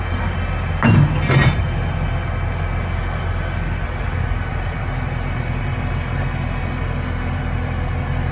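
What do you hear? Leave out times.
Mobile crane's diesel engine running steadily with a low drone.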